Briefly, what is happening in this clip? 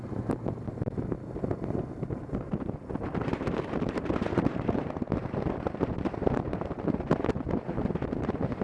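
Wind rushing over the microphone with motorcycle road noise.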